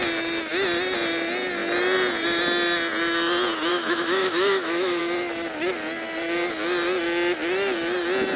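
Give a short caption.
Small petrol engine of a handheld garden power tool running at high speed, its pitch wavering up and down continuously.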